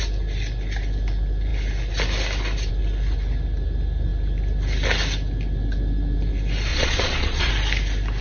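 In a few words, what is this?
paintbrush handle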